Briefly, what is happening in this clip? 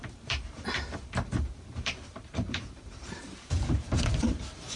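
A wooden cupboard door and its catch being worked open by hand.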